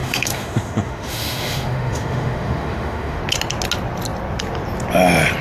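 Mouth sounds of sucking a sour hard candy: scattered wet clicks and smacks, then a quick run of clicks about three and a half seconds in as the candy is spat back into its plastic drum, and a short vocal grunt near the end.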